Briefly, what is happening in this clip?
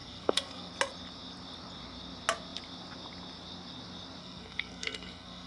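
Night insects, crickets, chirring steadily in the background.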